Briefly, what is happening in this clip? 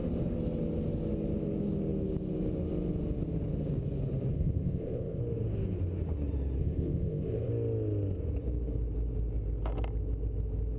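Yamaha snowmobile engine dropping in pitch as the sled slows.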